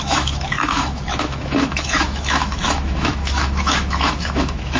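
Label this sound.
ice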